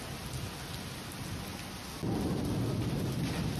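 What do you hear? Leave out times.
Steady rain falling.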